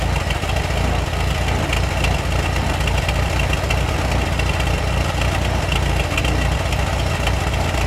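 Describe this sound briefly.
Antique 1930s car engine idling steadily, a low even running sound with no revving or change in speed.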